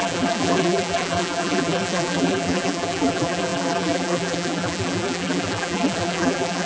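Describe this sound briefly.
Corn-milling plant machinery running with a loud, steady drone.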